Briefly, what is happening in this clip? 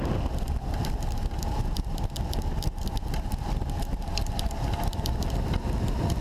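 Airflow buffeting a wing-mounted camera on a hang glider in flight.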